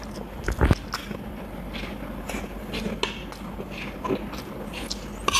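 A person eating: scattered small chewing and biting noises and light clicks of utensils on a plate. There is a louder knock about half a second in and a short run of clicks near the end.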